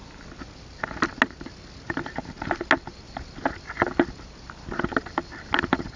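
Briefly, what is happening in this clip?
Footsteps in flip-flops crunching irregularly over loose gravel and pebbles of a dry riverbed, with sharp clicks of stones knocking together.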